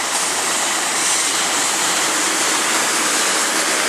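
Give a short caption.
Scania P400 front-lift garbage truck.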